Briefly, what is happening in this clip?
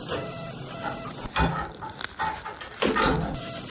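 A steady mechanical hum that cuts out and comes back several times, with clicks and a brief scraping noise in the gaps, while a grabbing tool works a toy car lodged in a tub drain.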